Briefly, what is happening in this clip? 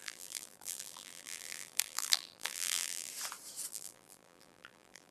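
Paper pages of a handmade journal being pressed flat, rubbed by hand and turned.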